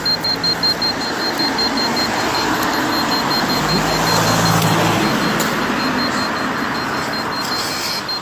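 Street traffic with a vehicle going by, its noise swelling to a peak about halfway through and then fading. A handheld radiation meter's rapid, high alarm beeping sounds at the start and again near the end.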